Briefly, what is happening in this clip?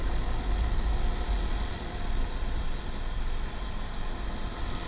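Road noise from a ride, recorded on an action camera's built-in microphone: wind buffeting the mic, heavy at the low end, over a running motorcycle engine.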